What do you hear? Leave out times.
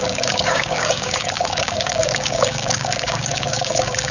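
Water from a stacked ceramic-jar garden fountain pouring and trickling into a small pond, a steady splashing stream.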